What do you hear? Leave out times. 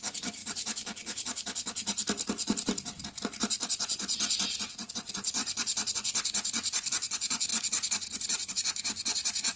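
A plastic scraper scratching the latex coating off a scratch-off lottery ticket in rapid, steady back-and-forth strokes.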